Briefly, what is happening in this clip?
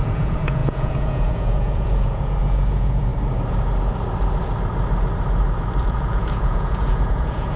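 Semi truck's diesel engine and road noise heard inside the cab while driving: a steady low rumble.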